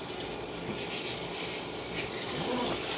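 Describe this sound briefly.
Kitchen tap running steadily into a sink, a continuous rush of water.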